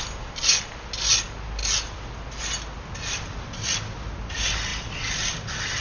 Kirkegade, Struer, Danmark - Two men raking gravel and fallen leaves in the graveyard
Two men raking gravel and fallen leaves in the graveyard.